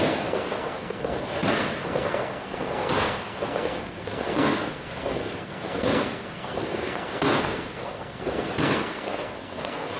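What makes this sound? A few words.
knock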